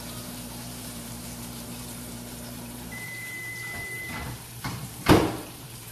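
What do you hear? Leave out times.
Water running from a kitchen tap into the sink.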